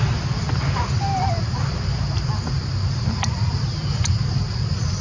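Steady high-pitched insect drone over a low rumble, with a faint brief squeak a little past half a second in and two sharp clicks, at about three and a half and just over three and a half seconds in.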